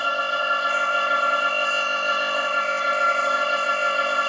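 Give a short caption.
Federal Signal 2T22A two-tone outdoor warning siren sounding its steady Full Alert signal for a monthly test: a loud, constant chord that holds its pitch without rising or falling.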